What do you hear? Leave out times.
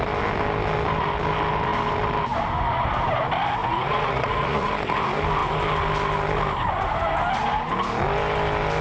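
Drift car engine revving hard, its pitch rising and dropping again and again, with tyres screeching as the car slides sideways.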